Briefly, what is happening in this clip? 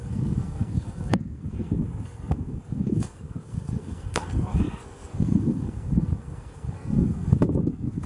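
Boxing gloves smacking as punches land during sparring, in sharp, scattered hits at irregular moments. Under them runs a low, uneven rumble of wind on the microphone.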